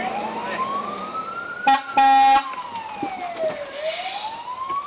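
Fire engine siren wailing, rising and falling slowly about every four seconds, heard from inside the truck's cab while it drives. About two seconds in, a short horn blast and then a longer one cut across it, the loudest sound.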